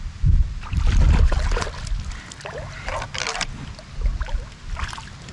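A hooked crappie splashing at the water's surface as it is reeled in beside a kayak, with bumps and knocks against the kayak hull. The loudest splash comes about three and a half seconds in.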